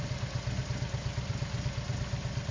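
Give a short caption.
A 2012 Harley-Davidson Dyna Switchback's Twin Cam 103 V-twin idling steadily with a fast, even pulsing beat.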